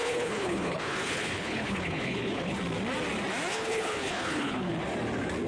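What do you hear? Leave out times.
A crowd of sport motorcycle engines revving over and over, many at once, their pitch rising and falling and overlapping.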